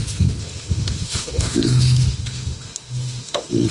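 Baboons giving low grunts, a few times, with a short click about three and a half seconds in.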